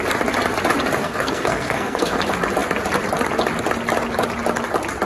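Audience and band applauding, many hands clapping steadily.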